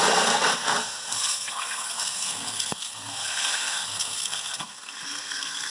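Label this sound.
spray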